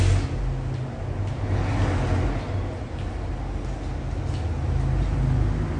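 A steady low mechanical hum, with a few light clicks and a brief rustle about two seconds in as parts are handled.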